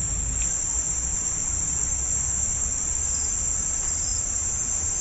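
Steady, high-pitched chorus of insects such as crickets or cicadas, shrilling without a break.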